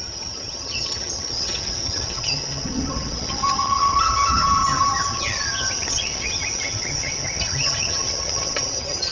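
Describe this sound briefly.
Forest ambience fading in: a steady, high insect drone under birds chirping and calling, with a low uneven rumble underneath.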